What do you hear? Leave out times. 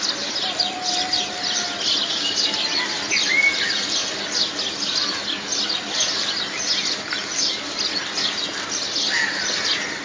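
Many birds chirping without a break, a dense chatter of short high chirps with a few longer calls among them, over a faint steady low hum.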